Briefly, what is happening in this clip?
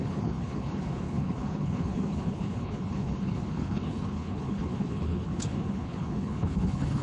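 Johnson Controls gas furnace running on a trial for heat.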